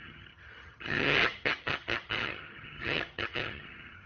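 A man imitating a tractor engine with his mouth: two bursts of rapid popping, pitched vocal engine noise, the first about a second in and the second about three seconds in.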